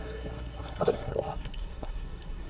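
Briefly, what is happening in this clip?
A snorkeler's slow breathing through his snorkel, heard from an underwater camera over a steady low water rumble.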